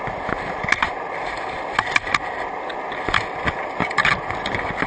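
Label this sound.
crab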